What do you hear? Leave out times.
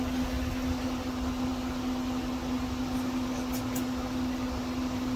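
Pop-up camper's propane furnace running just after switching on: a steady blower hum.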